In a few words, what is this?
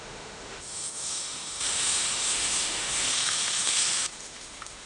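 frying pan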